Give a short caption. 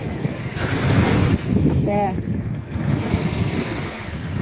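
Small waves washing and breaking on a sandy shore, with wind on the microphone.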